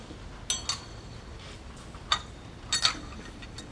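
Metal tools and engine hardware clinking as a mechanic works on the turbine section of a Pratt & Whitney PW545A turbofan: short sharp metallic clicks with a brief ring, a pair just under a second in, one past two seconds, another pair around three seconds and one near the end, over a low steady background hum.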